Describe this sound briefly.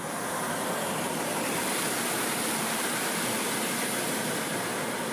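Water spray from a car-wash pressure wand hissing loudly against the car.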